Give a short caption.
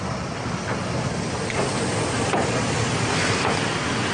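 Harz narrow-gauge 2-10-2T steam locomotive 99 7236-5 standing at the platform, hissing steadily.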